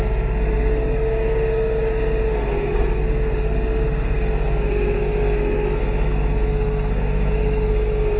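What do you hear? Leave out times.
New Holland tractor engine running steadily while tilling, heard from the driver's seat, its drone dipping in pitch briefly a few times.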